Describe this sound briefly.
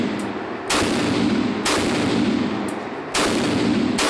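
Mini Draco, an AK-pattern pistol in 7.62×39 mm, fired single shot after single shot.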